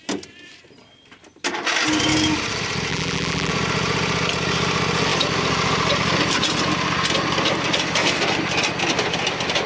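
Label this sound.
lawn tractor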